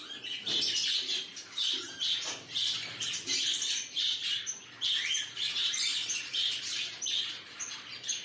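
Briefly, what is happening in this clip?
Cockatiels chirping in quick, repeated short calls while a pair mates.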